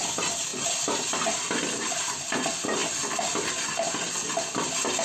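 A spatula stirring and scraping in a pan of food frying in oil, with a steady sizzle and irregular scrapes and taps about twice a second.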